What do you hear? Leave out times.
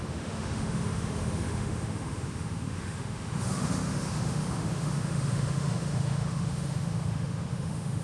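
Road traffic.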